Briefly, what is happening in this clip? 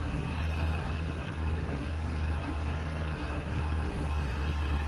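Farm tractor engine running steadily while working a muddy paddy field.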